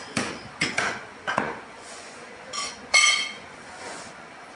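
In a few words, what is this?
meat cleaver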